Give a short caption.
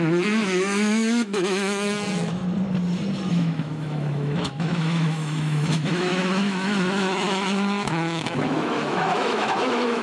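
Rally cars driven flat out, one pass after another. The engines rev up through the gears and drop back on each lift and shift, with tyres skidding on the loose road surface.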